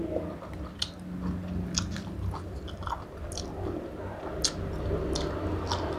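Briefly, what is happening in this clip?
Close-up chewing of a mouthful of spicy pork salad, sticky rice and raw greens, with many wet mouth clicks and lip smacks and occasional crisp crunches.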